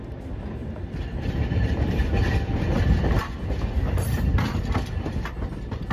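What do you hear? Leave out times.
Hiroden 700-series street tram passing close by. Its wheels clack over the rail joints and points of a track junction over a low running rumble.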